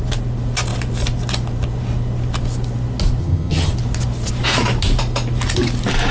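Trading cards being handled and slid against one another in a stack: faint scattered clicks and flicks that get busier near the end, over a steady low hum.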